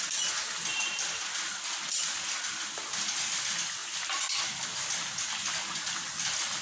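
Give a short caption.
Dal vada curry simmering in a metal pan, a steady bubbling hiss, with a spoon clinking against the pan a few times.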